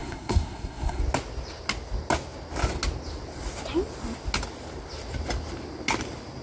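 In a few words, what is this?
knocking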